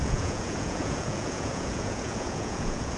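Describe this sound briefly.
Rushing water of a rocky mountain stream tumbling over small cascades, a steady rush.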